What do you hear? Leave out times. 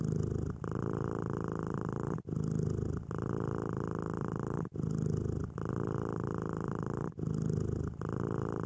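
Cat purring steadily.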